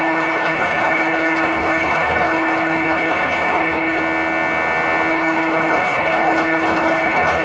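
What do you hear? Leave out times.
Airbus A320 cabin noise in the climb after takeoff.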